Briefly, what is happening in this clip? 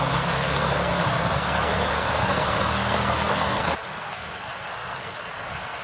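Fountain water splashing steadily as it spills over the rim of the basin into the pool below.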